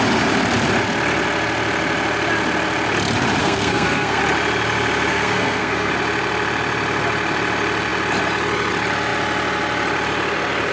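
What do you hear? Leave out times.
Powertrac Euro 41 tractor's diesel engine running steadily under load while it works a reaper cutting paddy.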